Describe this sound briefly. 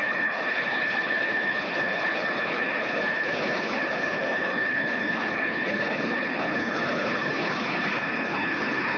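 De Havilland Vampire's turbojet engine running with a steady high whine over a broad rushing noise.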